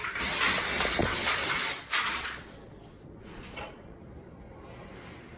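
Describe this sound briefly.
Aerosol spray can of Kilz oil-based primer spraying with a steady hiss.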